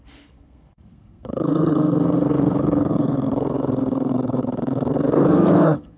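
A small long-haired terrier growling: one long, continuous growl that starts about one and a half seconds in, gets a little louder near the end and then stops.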